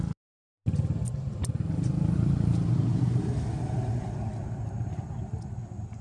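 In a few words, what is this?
vehicle engine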